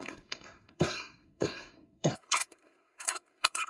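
A man coughs three times in quick succession, starting about a second in, followed by short, high, voice-like sounds.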